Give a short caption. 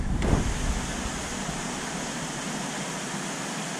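Steady mechanical hum with an even hiss.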